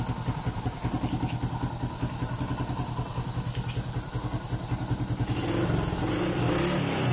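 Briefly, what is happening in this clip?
Yamaha SRX400's single-cylinder four-stroke engine being revved with repeated throttle blips, each rev rising and falling quickly.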